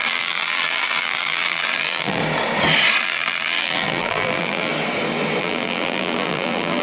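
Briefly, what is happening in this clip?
Water hissing through the detergent drawer of a Zanussi Super Jetsystem washing machine as it fills for a rinse, in two spells.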